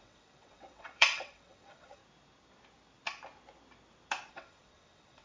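Sharp plastic clicks from the casing and end cover of a SAL dimmable LED driver being handled: three clicks, the loudest about a second in, the others about two and three seconds later.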